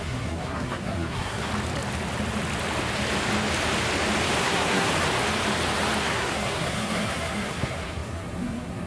Soundscapes > Nature
Playa Mauá Montevideo
People, waves and seagulls at the Maua beach of Montevideo, Uruguay.
ambient, america, beach, field-recording, montevideo, water